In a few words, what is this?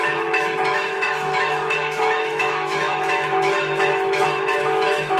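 church bell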